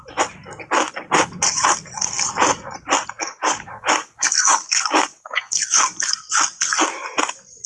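Refrozen ice coated in matcha powder being bitten and chewed: a steady run of sharp crunches, about three a second, with a fresh bite taken near the end.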